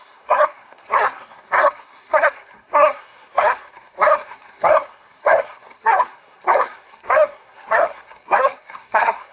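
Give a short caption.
Belgian Malinois barking continuously at the decoy in the hiding blind, the hold-and-bark of an IPO protection routine.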